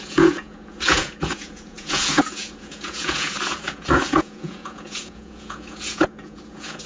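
Food cans being packed one by one into a nylon backpack: the pack fabric rustles as it is handled, and there are several sharp knocks as the cans go in.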